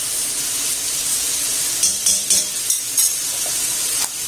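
Chicken carcasses frying in olive oil in a stainless steel pot, a steady sizzle. About halfway through come several sharp clicks and taps, a few in quick succession.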